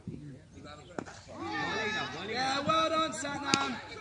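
A cricket bat cracks against the ball about a second in, then several players shout loudly over one another, with another sharp knock near the end.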